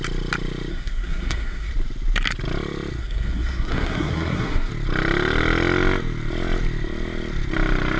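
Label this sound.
pit bike engine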